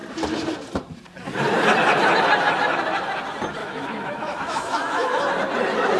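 A paper bag rustles briefly, then a studio audience bursts into sustained laughter about one and a half seconds in.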